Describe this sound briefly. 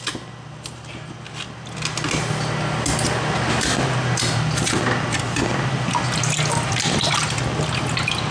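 Bananas being peeled by hand in a metal basin of water: irregular splashes, drips and sloshing with sharp clicks and knocks against the basin.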